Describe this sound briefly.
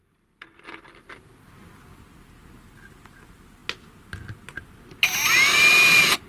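Greenworks GD24DD60 brushless cordless drill-driver driving 45 mm self-tapping screws into a timber beam.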